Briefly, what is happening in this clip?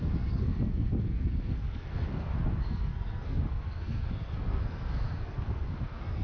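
Strong wind buffeting the microphone, a heavy, steady low rumble that swells and eases with the gusts. Faint, short high calls from the flock of seabirds over the water come through it again and again.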